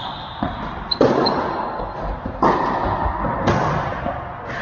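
Tennis rally on an indoor court: racket strikes and ball bounces about once a second, each with an echo from the large hall, plus a few brief shoe squeaks on the court surface.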